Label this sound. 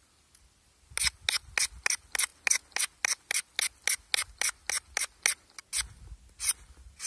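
hand rubbing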